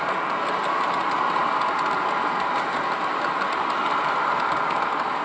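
Model freight train rolling past on the layout track: a steady rolling noise of the cars' wheels on the rails, with light irregular clicks.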